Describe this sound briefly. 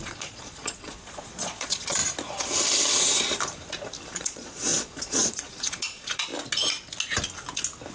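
Close-up eating sounds: spoons and chopsticks clicking and scraping against ceramic and metal bowls, mixed with chewing and slurping.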